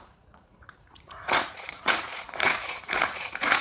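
Belscoop pull-cord manual chopper chopping peeled garlic and shallots in its plastic bowl. Repeated quick pulls on the cord, about two a second, start about a second in, each spinning the blades through the cloves.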